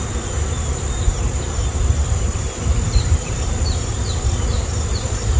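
Honeybees buzzing in the air around an open hive, over a steady high-pitched insect trill and a low rumble.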